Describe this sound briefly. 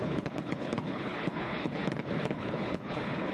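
Fireworks display going off.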